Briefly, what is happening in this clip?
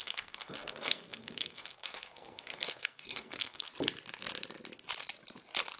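Foil Yu-Gi-Oh booster pack wrapper crinkling and rustling as it is handled, with trading cards rustling, a dense run of quick crackles.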